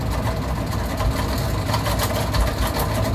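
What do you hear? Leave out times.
Oktober can seamer spinning a beer can while its roller finishes the seam on the lid: a steady mechanical whirring rattle.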